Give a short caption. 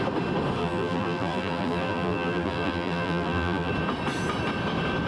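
Freight cars, covered hoppers and tank cars, rolling past with a steady rumble of wheels on rail. A thin, steady high-pitched tone runs over it, and a few sharp clacks come now and then.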